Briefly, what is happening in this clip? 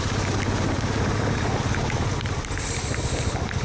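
Motorcycle engine running steadily while riding a wet, stony dirt trail, with frequent short clicks and knocks along the way.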